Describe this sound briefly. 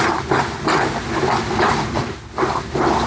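Rustling of a layered cosplay dress's fabric as it is lifted and handled: a series of short, irregular rustles.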